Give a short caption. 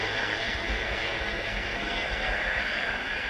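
Helicopter flying overhead: a steady engine and rotor sound.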